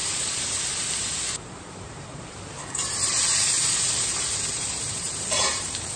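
Potatoes and okra frying in mustard oil in a kadhai, a steady sizzle, with a brief clatter about five and a half seconds in.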